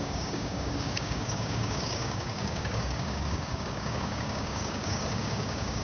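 Steady low rumble of road traffic running in a jam, with a diesel tipper truck close alongside.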